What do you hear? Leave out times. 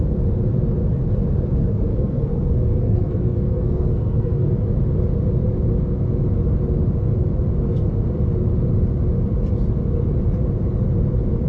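Steady in-flight cabin noise of an Airbus A330-900neo heard from a window seat.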